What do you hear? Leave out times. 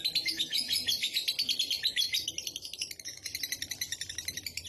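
A lovebird's long 'ngekek' chatter: a very fast, unbroken stream of high-pitched notes.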